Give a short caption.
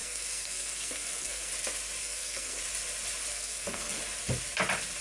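Chopped onions frying in hot oil in a pot.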